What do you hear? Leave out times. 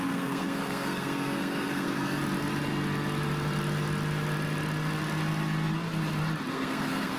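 BMW 325ti Compact's 2.5-litre straight-six engine running under load, heard from inside the cabin over a steady hiss of road noise.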